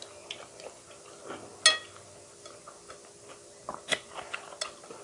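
Eating with the fingers from a glass plate: small scattered clicks of chewing and fingers on the plate, with one sharp ringing clink against the plate about two seconds in and a run of clicks near the end.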